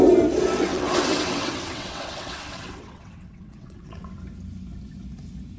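American Standard Everclean commercial toilet flushing through a tankless chrome flush valve: a sudden loud rush of water at the start that fades over about three seconds.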